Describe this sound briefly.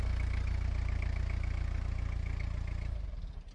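1988 Toyota HiAce 4x4 truck engine idling with a light regular tick, which the owner puts down to neglected, gummed-up valves and lifters.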